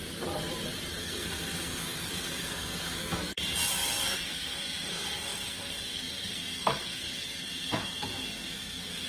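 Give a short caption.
Table saw ripping hardwood boards: the blade runs with a steady high whine that grows into a harsh cutting noise on each pass, with scattered knocks.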